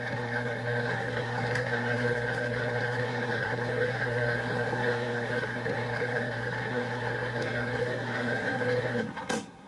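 Brastemp 16 kg washing machine's drain pump humming steadily, then shutting off with a click about nine and a half seconds in: the end of the drain before the machine fills for its first rinse.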